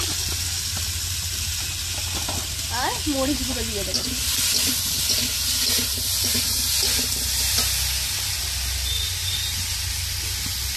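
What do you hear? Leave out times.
Curry masala sizzling in hot oil in a pan as it is sautéed (the kosha stage) and stirred, with a steady sizzle throughout.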